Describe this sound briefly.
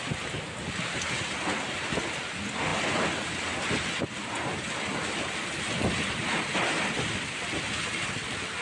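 Storm winds gusting hard against the microphone, with irregular low buffeting surges over a steady hiss of driving rain.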